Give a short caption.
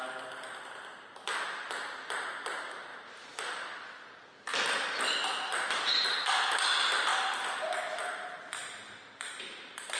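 Table tennis ball clicking back and forth off paddles and table in rallies.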